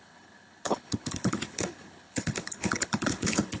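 Typing on a computer keyboard: a few scattered keystrokes about a second in, then a short pause and a quicker run of keystrokes in the second half.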